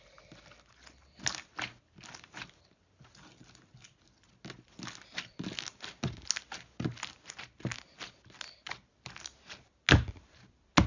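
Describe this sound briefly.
Slime being squished and poked, making irregular crackling and popping clicks.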